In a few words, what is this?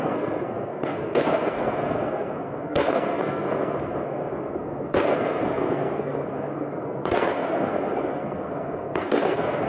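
firework cake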